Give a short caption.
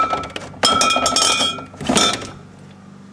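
Household clatter over a steady low hum.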